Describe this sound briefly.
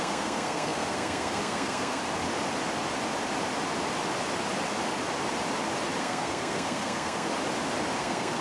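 Steady, unbroken rush of whitewater rapids pouring over and between river boulders.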